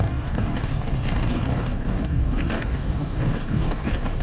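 Wind buffeting the microphone of a camera on a moving bicycle, a loud steady rumble with scattered light clicks and rattles through it.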